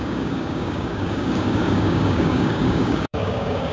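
Steady hiss of background noise with no distinct events, broken by a brief dropout about three seconds in.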